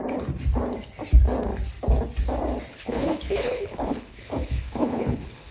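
Pomeranian puppy making short, repeated growls and whines as it tugs at a sock, with several dull bumps against the wooden floor.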